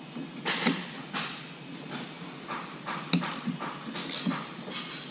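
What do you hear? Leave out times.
Hand wrenches working steel door-hinge bolts on a tractor cab: irregular metallic clicks and clinks.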